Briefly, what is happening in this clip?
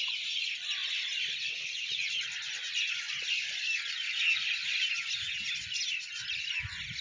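A dense, continuous chorus of many small birds chirping and chattering together in the orchard trees.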